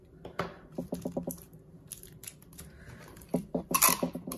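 Plastic straws and craft materials being handled on a tabletop: scattered light clicks and rustles, with a quick run of ticks about a second in and a louder scratchy rustle with clicks near the end.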